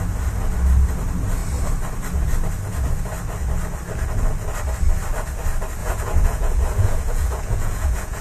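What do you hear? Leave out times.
Faber-Castell Pitt pastel pencil worked over paper in short, irregular strokes, a soft scratching and rubbing with uneven low bumps.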